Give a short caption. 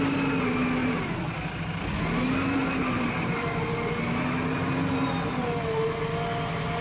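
JCB 3DX backhoe loader's diesel engine running and revving as the machine manoeuvres with a loaded front bucket, a whine rising and falling several times with the revs.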